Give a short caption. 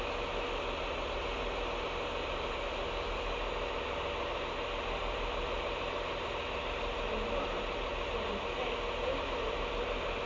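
Diesel train engine idling steadily, a constant low throb with a steady mid-pitched hum over it.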